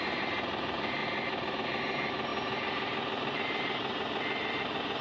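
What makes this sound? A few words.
RC truck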